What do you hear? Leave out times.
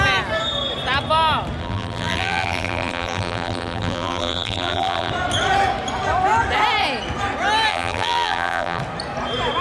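Basketball being dribbled on a hardwood court in a large gym, with sneakers squeaking now and then as players run and cut, over the voices of players and spectators.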